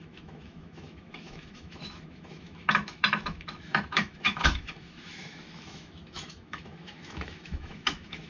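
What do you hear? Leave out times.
Hand tools clicking and clinking on metal while motorcycle engine mounting bolts are worked: irregular sharp clicks in short clusters with pauses between them.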